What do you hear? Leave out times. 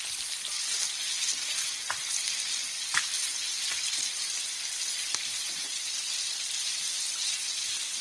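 Food sizzling in a frying pan over a burner: a steady hiss with occasional sharp pops.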